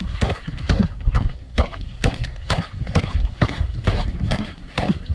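Water splashing and sloshing as people wade through a shallow field channel, with irregular splashes about two to three a second.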